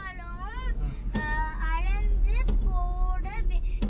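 A young girl singing in a high voice with gliding, held notes, over the steady low rumble of the car cabin.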